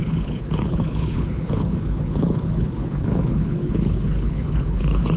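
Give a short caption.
Long-haired tabby cat purring steadily and quietly.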